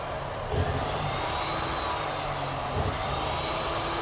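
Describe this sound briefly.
Huspanda HCD3551 355 mm abrasive cut-off saw running free with no load, its brushed electric motor and cutting disc whining, the pitch rising and falling a few times.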